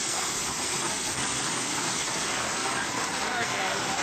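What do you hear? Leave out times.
A 1904 American Extra First Class steam fire engine working under steam: a steady, dense hiss of steam with no let-up.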